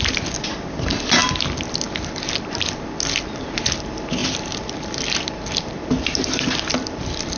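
Metal utensil stirring a vegetable and chicken stir-fry in a stainless steel frying pan: irregular scrapes, taps and soft squishes of food, with one sharp ringing clink of metal on the pan about a second in.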